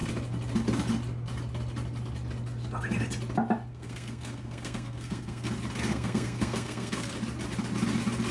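Royal manual typewriter being typed on: a quick, irregular run of metallic key strikes, over a steady low hum.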